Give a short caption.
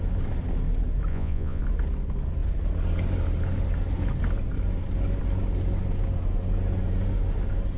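Land Rover Defender 90's engine running at low speed over a rough dirt track, heard from inside the cab; the engine note rises and falls with the throttle.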